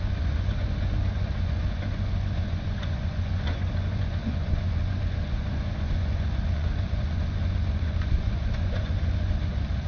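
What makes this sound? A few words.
excavator engine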